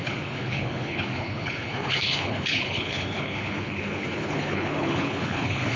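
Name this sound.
plastic bag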